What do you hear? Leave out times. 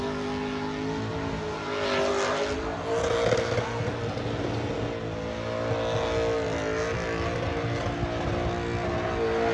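Burnout car's engine held at high revs with the rear tyres spinning on the strip; the revs dip and climb back several times.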